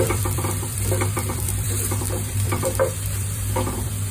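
Wooden spatula stirring and scraping minced garlic in hot oil in a nonstick pan, with irregular short taps and a light sizzle as the garlic fries toward light golden brown. A steady low hum runs underneath.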